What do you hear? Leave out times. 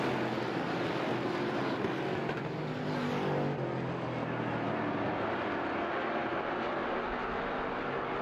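A pack of Strictly Stock race cars running hard around an oval track, with many engines blending together.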